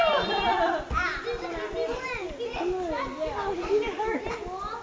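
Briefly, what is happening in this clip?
Young children's voices as they play together in a foam pit: overlapping high-pitched calls and chatter.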